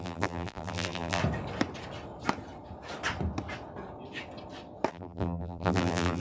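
Platform tennis rally: sharp pops of perforated paddles striking the sponge-rubber ball, about once a second, with the ball hitting the court and shoes scuffing in between. A louder stretch of scuffing noise comes near the end.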